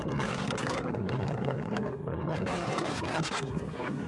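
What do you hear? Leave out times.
Steady wind rush on the microphone over the engine and road noise of a moving motorcycle.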